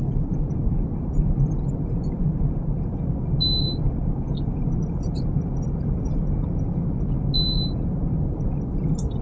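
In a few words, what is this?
cooktop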